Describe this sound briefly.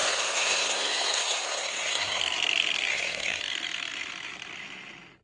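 Electric angle grinder running with its disc grinding an aluminium rod, the noise swelling louder when the metal is pressed to the disc.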